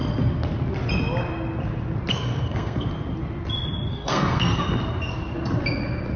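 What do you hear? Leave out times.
Badminton rally.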